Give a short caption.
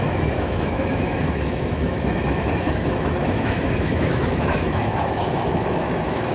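Freight train of tank cars rolling past close by: a steady rumble of steel wheels on rail, with sharp clicks as wheels cross rail joints and now and then a brief high wheel squeal.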